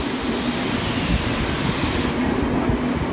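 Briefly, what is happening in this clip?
Subway train running.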